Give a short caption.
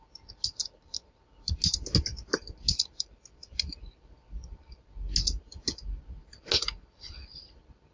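Typing on a computer keyboard.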